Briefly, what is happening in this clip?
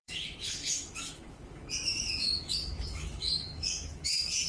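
Newly hatched parakeet chicks cheeping.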